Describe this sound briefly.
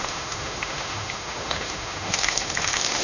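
Tempura-battered mangrove jack fillet deep-frying in hot oil.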